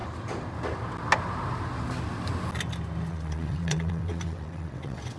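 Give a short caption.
Camshaft and camshaft adjuster of a Mercedes M276 engine being turned over: a steady low hum with a few sharp metallic ticks.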